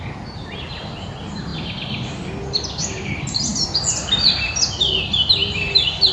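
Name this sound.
songbird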